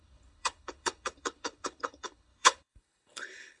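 A quick run of about a dozen sharp clicks, roughly five a second for about two seconds, the last one louder.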